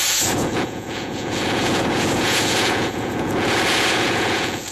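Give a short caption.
Mass of matches in a hanging match pyramid flaring up: a loud rushing hiss of burning match heads full of crackle.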